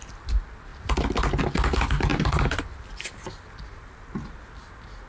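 Typing on a computer keyboard: a quick run of keystrokes lasting about a second and a half, with a few single clicks before and after.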